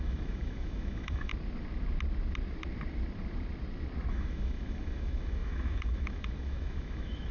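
Steady low wind rumble on the microphone of a bicycle-mounted camera as the road bike coasts along a lane, broken by irregular sharp clicks in small groups of two or three.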